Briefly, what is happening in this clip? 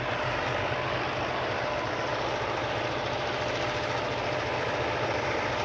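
Diesel-electric locomotives working hard as they climb a steep grade with a heavy train: a steady, low engine drone.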